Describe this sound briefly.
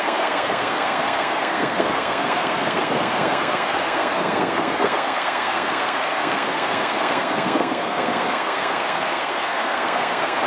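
Steady rushing of running water, an even noise with no call or knock standing out.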